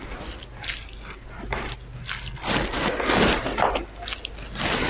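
Fingers mixing rice with dal and curry on plates: soft, wet squishing and scraping in short, irregular bursts, with one sharper tap a little before four seconds in.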